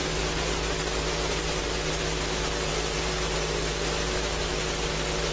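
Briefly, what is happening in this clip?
Steady hiss with a faint, constant electrical hum underneath: the background noise of an open microphone in a quiet room.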